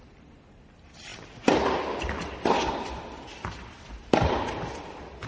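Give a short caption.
Tennis ball being struck by a racket and bouncing on the court during a rally.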